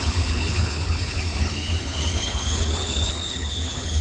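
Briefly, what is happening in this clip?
Jet fighter's turbine engine running with a high whine over a deep rumble. The whine rises and falls in pitch.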